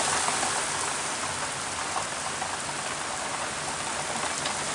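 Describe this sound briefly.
Heavy rain falling steadily.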